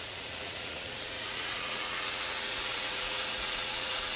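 Water hissing out of perforated mist hoses and spattering down onto a wet concrete floor, under a steady machine hum, most likely the pump feeding the hoses; the hiss grows slightly louder.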